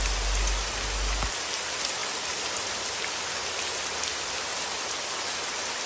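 Steady rain: an even hiss with scattered faint drop ticks. A low hum underneath stops suddenly under one and a half seconds in.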